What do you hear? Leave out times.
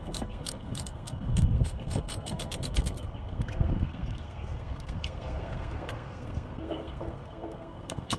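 Hand ratchet wrench clicking in quick runs as bolts on a jet ski's handlebar clamp are worked loose, with metal-on-metal taps and knocks from handling the bars.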